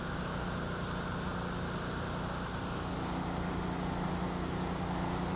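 Steam-engine-driven sawmill running steadily between cuts: a constant mechanical drone with a steady low hum from the belt-driven machinery and spinning saw.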